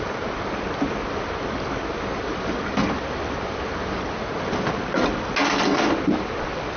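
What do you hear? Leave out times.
Scattered clinks and knocks of objects being handled.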